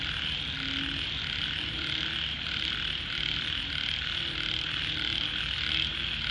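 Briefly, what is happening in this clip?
A frog chorus calling at night.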